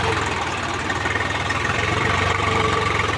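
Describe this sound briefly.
Farm tractor's diesel engine running steadily as the tractor is driven, its pitch sagging and recovering a few times.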